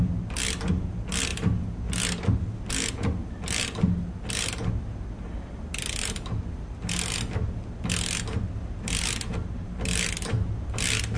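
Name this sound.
ratchet spanner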